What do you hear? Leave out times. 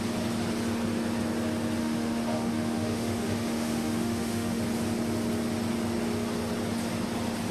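Steady mechanical hum of kitchen equipment running: a constant low drone over an even rushing hiss.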